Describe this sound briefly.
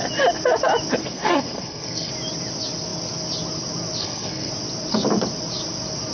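Insects shrilling steadily in a high, even drone.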